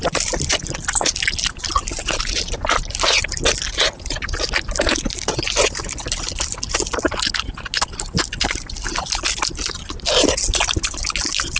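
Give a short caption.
Close-miked eating: wet, smacking chewing and biting of soft braised head meat, with gloved hands tearing meat apart, in many irregular short sharp smacks.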